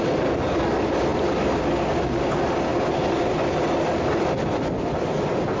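Steady mechanical rumble and hum of a long metro escalator running, loud and even throughout.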